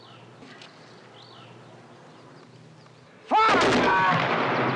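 A firing-squad volley of rifles, about three seconds in: one sudden loud crack that dies away in a long echo over the next few seconds.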